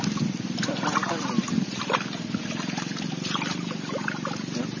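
Shallow muddy water splashing and sloshing in short bursts as bare hands and feet work through a draining ditch bed, over a steady low hum.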